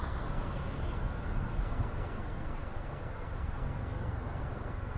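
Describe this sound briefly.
Riding a motor scooter in city traffic: wind rumbling on the microphone over engine and road noise, with a few swells of higher hiss.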